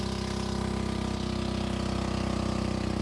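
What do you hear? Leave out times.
Boat engine running steadily.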